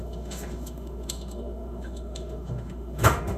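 A brown eggshell being cracked open by hand over a bowl of milk: faint crackling of the shell, then one sharp crack about three seconds in, and a small click near the end.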